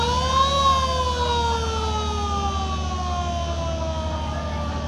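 A river passenger launch's siren sounding one long wail: it winds up to its highest pitch about a second in, then slowly falls away. A steady low engine drone runs underneath.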